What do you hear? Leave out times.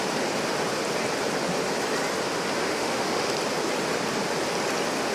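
River rapids rushing over rocks in a steady, unbroken roar of water.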